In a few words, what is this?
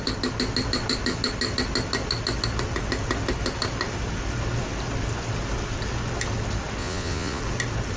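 whisk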